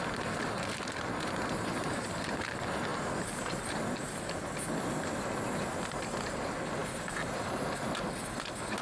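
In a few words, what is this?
soup packet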